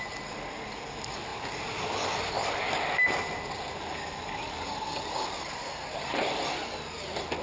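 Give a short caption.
Radio-controlled off-road cars running on a dirt track.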